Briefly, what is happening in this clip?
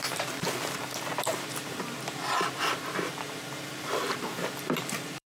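A metal spoon clinking and scraping against a ceramic bowl of thick red bean porridge, with soft eating sounds in between, over a faint steady hum.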